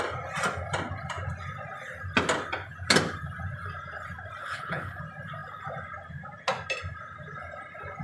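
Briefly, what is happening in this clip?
Plastic slotted spatula scraping and knocking against a non-stick frying pan while stirring a bubbling garlic-and-flour mixture.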